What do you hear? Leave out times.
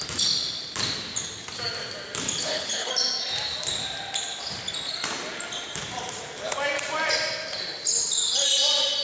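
Basketball game in a gym: a basketball bouncing on the hardwood court, with players and spectators calling out throughout.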